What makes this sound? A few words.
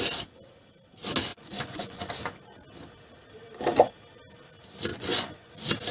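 food preparation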